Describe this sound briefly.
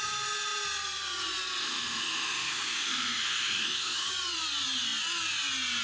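The four brushless motors of an FPV Style Unicorn 220 racing quadcopter spinning with no propellers fitted, a motor test after arming.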